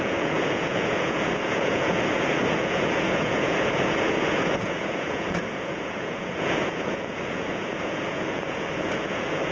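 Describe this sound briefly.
Steady rushing noise of a Boeing 767 taxiing at night, heard from inside the cockpit, with slow swells and dips in level.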